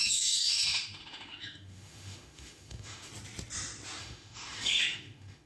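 Budgerigars chirping and chattering: a loud burst of high chirps just after the start, softer chatter after it, then another loud chirp about four and a half seconds in.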